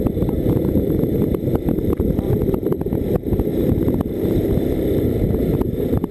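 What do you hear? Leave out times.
A 250 cc motorcycle's engine running at low town speed, heard from the rider's camera as a steady low rumble.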